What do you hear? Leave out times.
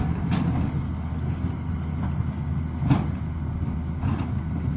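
Tata Hitachi 220 excavator's diesel engine running steadily under working load.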